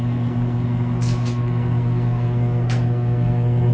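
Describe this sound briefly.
Steady low electrical hum with a few faint clicks.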